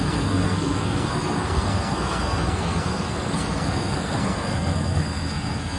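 Bicycle rolling over a concrete floor: a steady rush of tyre noise and wind on the microphone from riding.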